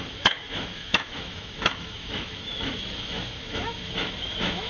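Small saddle-tank steam locomotive rolling slowly over pointwork, giving a run of sharp knocks: three loud ones about two-thirds of a second apart, then fainter, quicker ones, with steam hissing around the wheels.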